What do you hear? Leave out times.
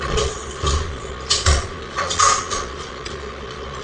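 Utensils tapping and scraping on plates and dishes as people eat, in a string of short clicks and knocks.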